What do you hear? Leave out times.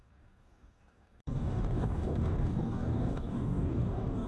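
Censor bleeps.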